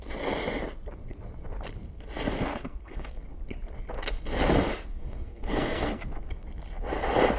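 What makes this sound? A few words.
slurping noodles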